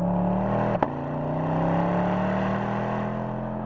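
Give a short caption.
Porsche Panamera 4 E-Hybrid's twin-turbo V6 pulling under acceleration.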